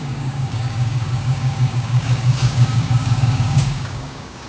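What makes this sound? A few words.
car engine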